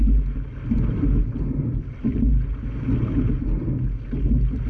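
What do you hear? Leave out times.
Wind buffeting the microphone of a camera mounted on a single scull's bow, over water rushing along the hull.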